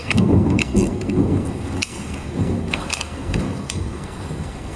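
Deep rolling rumble of thunder, loudest in the first second and a half and fading back in again later, with a few light clicks of tools at the engine block.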